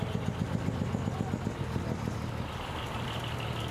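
Heavy dekotora truck's diesel engine running at low speed as the truck is manoeuvred into position, a loud pulsing low rumble. About two-thirds of the way in, a high steady tone joins it.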